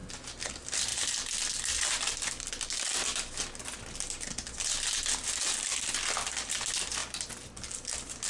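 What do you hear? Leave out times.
Foil wrappers of Panini Optic basketball card packs being torn open and crinkled by gloved hands.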